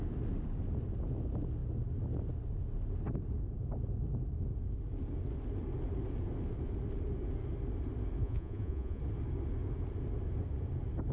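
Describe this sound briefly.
Steady, loud wind rushing and buffeting over the microphone of a handlebar-mounted camera on a moving road bike, a dense low rumble without breaks.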